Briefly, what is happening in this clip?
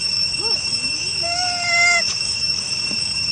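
Steady high insect drone.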